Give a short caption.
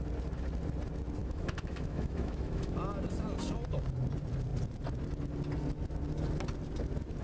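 Rally car's engine heard from inside the cabin, driven hard on a snowy special stage, its revs rising and falling repeatedly through the gears over steady road and snow noise.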